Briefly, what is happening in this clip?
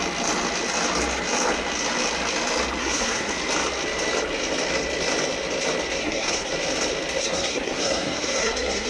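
Bakery roll moulder running: its electric motor and felt-belt rollers turning, a steady machine hum with a thin high whine and a constant patter of small rattling ticks.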